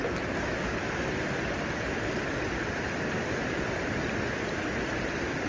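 Steady rushing of a shallow, rocky river flowing past.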